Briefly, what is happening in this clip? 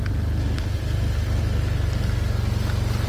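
Quad bike engine running steadily as the ATV drives along a dirt track, a low rapid putter at an even speed.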